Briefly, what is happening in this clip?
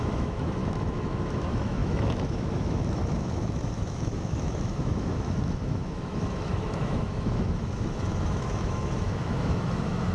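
Motorcycle on the move: engine running steadily under heavy wind rush on the camera microphone.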